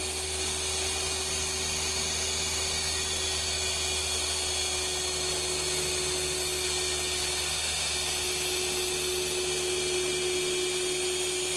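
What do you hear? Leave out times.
Rupes LHR 15 dual-action (random orbital) polisher running steadily with a yellow foam pad on car paint, a constant motor whine and hum during paint-correction polishing.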